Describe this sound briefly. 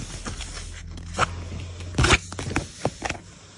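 Panini paper sticker being handled and its backing peeled off: scattered crinkles and sharp taps.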